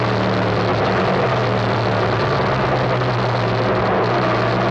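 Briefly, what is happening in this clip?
Derestricted 2005 Yamaha YBR 125's single-cylinder four-stroke engine running on the road.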